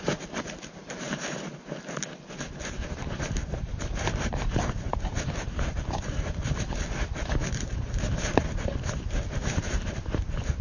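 Wind buffeting the camera microphone, with a low rumble that comes in about two seconds in and stays, over the steady irregular clicks and thuds of a horse walking on a grassy track.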